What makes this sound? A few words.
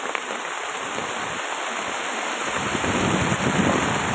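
rain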